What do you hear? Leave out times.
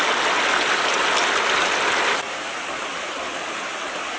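Shallow rocky stream running over stones: a steady rushing of water.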